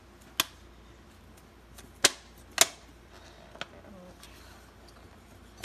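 A thin red plastic cup pressed upside down through bread onto a counter, giving five sharp plastic clicks and cracks at uneven intervals, the loudest two about two and three seconds in.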